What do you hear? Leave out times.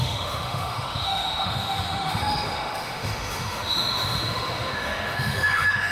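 Basketball game sounds on a hardwood court: a ball bouncing, several short high sneaker squeaks, and players' voices calling out.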